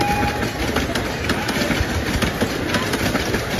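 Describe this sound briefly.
Chance Rides C.P. Huntington miniature zoo train passing close by.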